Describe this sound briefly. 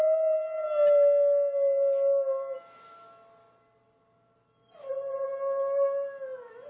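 Dog howling in answer to a tornado siren: two long howls.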